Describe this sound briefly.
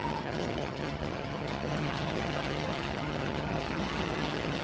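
Two-car Tatra T3 tram rolling past on curved street track, its steel wheels clattering over the rail joints.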